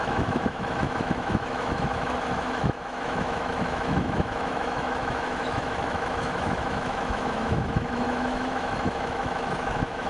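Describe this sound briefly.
A machine engine running steadily, a continuous hum with several held tones at an unchanging speed.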